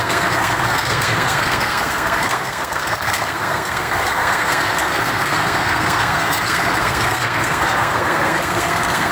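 Concrete mixer with skip lift running: a steady mechanical din from its motor and drive, with a slight dip about two and a half seconds in.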